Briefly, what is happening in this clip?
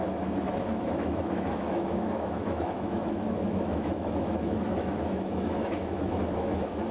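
Passenger train running steadily along the track: a continuous rumble of wheels on rail, with a few clicks as the wheels cross rail joints.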